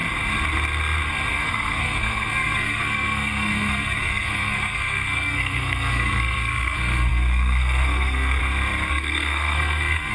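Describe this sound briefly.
Steady, loud wind and road noise of a moving vehicle.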